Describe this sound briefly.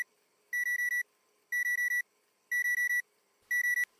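Mobile phone alarm beeping.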